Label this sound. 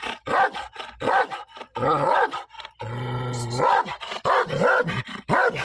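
dog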